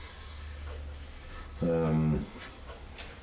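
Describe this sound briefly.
A palm rubbing along the freshly hand-planed edge of a board, a soft, steady brushing.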